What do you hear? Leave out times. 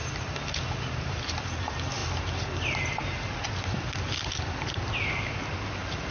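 Outdoor woodland ambience under a low steady rumble.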